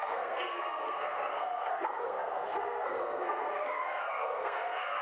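Many kennel dogs barking and howling at once, a continuous din of overlapping voices.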